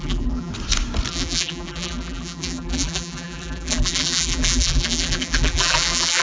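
A foil wrapper of a 2016 Panini Diamond Kings baseball card pack being torn open and crinkled by hand. The crackling rustles build, and are loudest in the second half.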